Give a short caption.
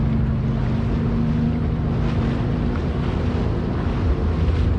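Personal watercraft under way at speed: its engine runs steadily under the rush of churning water from its wake, with wind buffeting the microphone.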